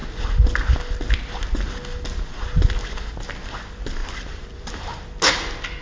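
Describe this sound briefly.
Scattered soft knocks and rustles.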